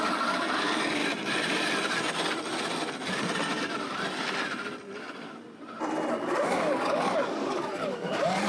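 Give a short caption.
1/10-scale RC crawler trucks, an MST CFX-W Toyota Land Cruiser 70 and an Axial SCX10 II Jeep Cherokee, climbing a sandy hill. Their electric motors and gear drivetrains whine, rising and falling in pitch with the throttle.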